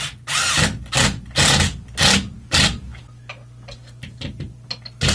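Cordless drill driving a screw into a wooden wall stud in short trigger bursts: six quick runs in the first three seconds, then two more about five seconds in.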